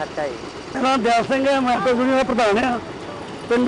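A man talking, his voice louder from about a second in.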